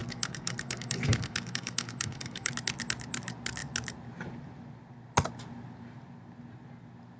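Computer keyboard keys being pressed: a quick run of keystrokes, several a second, for about five seconds as the Tab key steps through a website's navigation links. A single firmer keystroke follows about five seconds in, the Enter key opening the chosen link.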